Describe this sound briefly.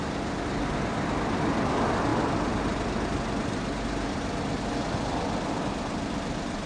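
A 1974 Kawasaki Z1A's air-cooled inline-four engine idling steadily through a Yoshimura four-into-one exhaust.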